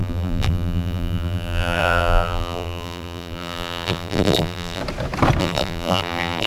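Inside a car cabin, a low engine and road rumble runs as the car comes to a stop, with a brief falling squeak about one and a half seconds in. From about three and a half seconds in comes a run of clicks and knocks as the passenger door is unlatched and pushed open.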